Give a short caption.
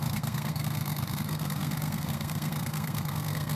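Supercharged nitromethane-fuelled front-engine dragster engine idling with a loud, steady cackle through open zoomie headers, not revved.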